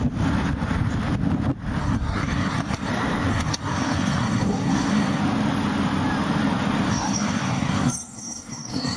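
City road traffic heard from a moving bicycle, with heavy wind rumble on the microphone. A thin high squeal comes in near the end.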